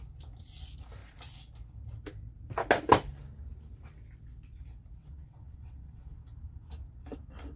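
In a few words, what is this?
ratchet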